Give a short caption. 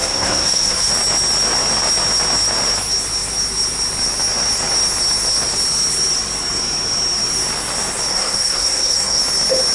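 Spotting gun on a dry cleaner's spotting table blowing a steady jet over a damp treated spot to dry the fabric quickly: a continuous hiss with a high, steady whistle.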